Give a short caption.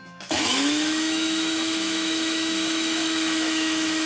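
Personal blender grinding dried roasted garlic into powder.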